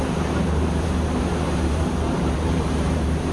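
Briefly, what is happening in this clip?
The launch MV Green Line-2 running through a storm: a steady low engine hum under a continuous rush of wind and churning, breaking water from the wake and waves, with wind buffeting the microphone.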